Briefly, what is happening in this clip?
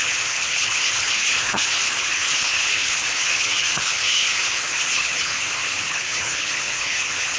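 Huge flock of starlings chattering in their roost trees at the morning gathering, so many birds calling at once that their voices blend into one dense, steady, hiss-like din.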